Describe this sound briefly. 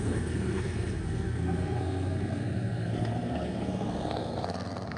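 Vehicle engines running loudly, one pulling away with its pitch falling.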